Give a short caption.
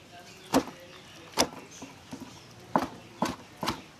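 Kitchen knife chopping boiled offal on a cutting board.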